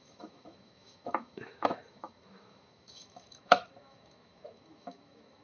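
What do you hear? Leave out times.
Metal snips chopping copper wire into short strands against a plastic tray: a few sharp snips and clicks.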